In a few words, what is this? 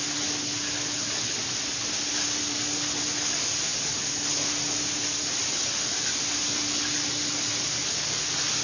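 spray gun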